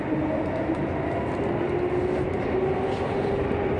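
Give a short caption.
Chiba New Town Railway 9000 series electric train heard from inside the car as it pulls away and speeds up into the tunnel.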